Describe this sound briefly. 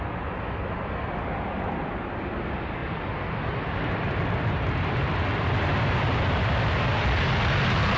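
B-1B Lancer bomber's four afterburning turbofan engines on a takeoff run, swelling louder as the jet approaches.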